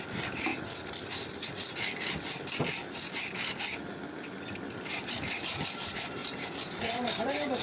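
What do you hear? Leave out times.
Fast, rhythmic scraping strokes of a hand tool worked back and forth over a surface.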